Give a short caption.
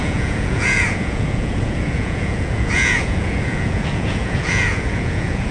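Birds calling: about ten short, separate calls at uneven intervals, over a steady low city rumble.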